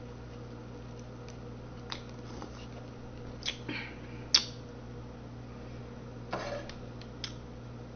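Wet slurps, lip smacks and swallowing as soda is drunk from a paper plate. They start about one and a half seconds in as a few sharp, scattered smacks over a steady low hum.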